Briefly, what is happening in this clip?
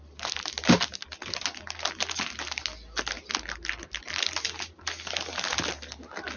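Plastic packets of dress material crinkling and rustling as they are slid across a counter, lifted and pulled at.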